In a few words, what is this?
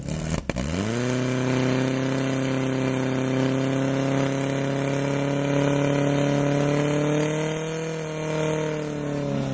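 fire pump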